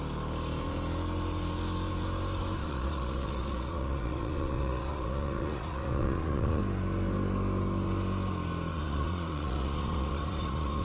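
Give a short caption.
Kawasaki KLX300 single-cylinder four-stroke dirt bike engine running under way, its revs rising and falling again and again with the throttle.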